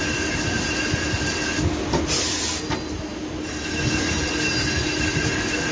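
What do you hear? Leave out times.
CNC lathe cutting a chamfer along a 30 mm-pitch helical groove in a spinning metal workpiece.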